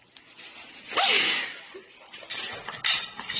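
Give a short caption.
A fork and fingers clicking and scraping on a ceramic dinner plate in irregular bouts, with several louder breathy, rustling bursts in between.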